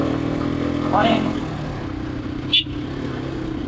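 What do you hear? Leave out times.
Motorcycle engine running steadily under way, with a voice talking over it in bursts.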